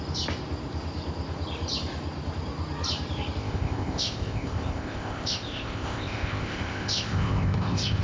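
A bird repeating a short, high chirp about once a second, over a steady low rumble that grows louder near the end.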